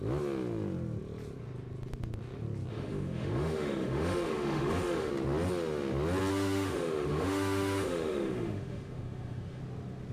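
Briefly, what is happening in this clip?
Honda CB motorcycle engine revved in quick throttle blips while riding, each blip sweeping up and down in pitch: a run of blips, a short steadier stretch.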